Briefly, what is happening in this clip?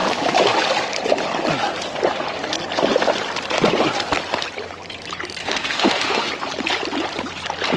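Water splashing and sloshing close to the microphone, irregular and continuous.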